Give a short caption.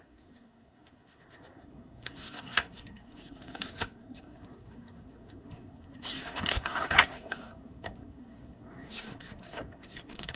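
Pages of an old bound stamp journal being turned by hand.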